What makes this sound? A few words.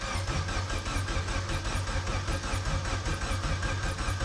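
engine starter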